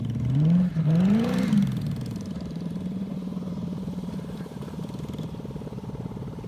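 Off-road-modified Corvette's V8 engine revving up and down twice in quick succession, then running at a steady, lower note that slowly fades.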